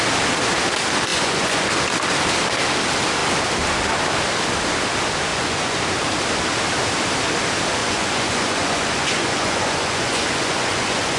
Wind Underwood in Seigy France, Approaching hunters and dogs barking
by F Fayard - PostProdChahut
Fostex FR2, MS Neuman KM 140-KM120
France métropolitaine, France